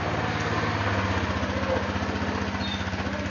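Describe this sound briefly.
A motor running steadily with a low hum and a fast, even throb.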